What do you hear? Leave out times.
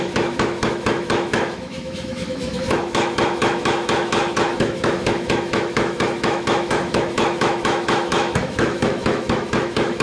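25 kg Anyang air power hammer forging a red-hot steel bar.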